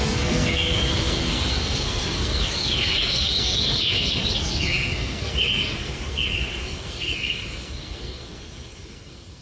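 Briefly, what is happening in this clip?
Oil sizzling and bubbling in a frying pan, with birds chirping repeatedly in the background.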